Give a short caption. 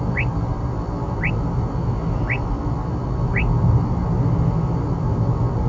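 Uniden R8 radar detector's Ka-band alert.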